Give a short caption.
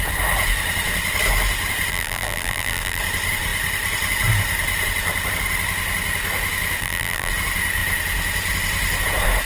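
2016 Honda Africa Twin's parallel-twin engine running low and steady as the bike rolls slowly over rough trail, with a few short knocks and rattles from the bike going over bumps.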